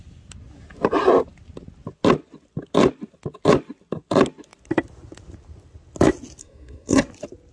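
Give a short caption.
Knife chopping vegetables on a board.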